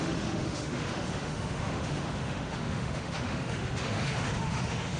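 Freight train derailing: covered hopper cars rolling past with a steady heavy rumble, and metal grinding as the derailed cars tear along and tip over.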